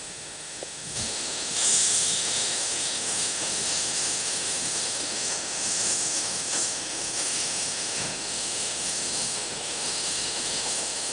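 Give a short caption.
Steak sizzling on a hot Himalayan salt block over a wood fire: a steady, loud hiss of fat and juices.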